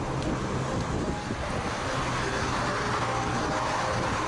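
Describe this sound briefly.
Riding noise from a moving bicycle: steady wind rush on the microphone mixed with road traffic going by on the adjacent road.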